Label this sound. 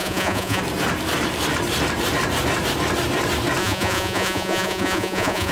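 power hammer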